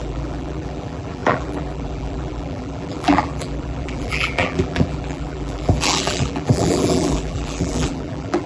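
Kitchen handling sounds: sharp knocks and clicks as an emptied tin can is set down on the counter and a plastic blender lid is picked up and fitted onto a glass blender jar, with a couple of seconds of scraping noise in the middle.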